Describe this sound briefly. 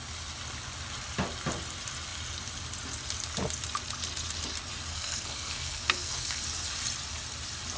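Hot fried spice paste sizzling steadily in a nonstick frying pan as a little water is poured in and stirred with a wooden spatula. The spatula scrapes and knocks against the pan.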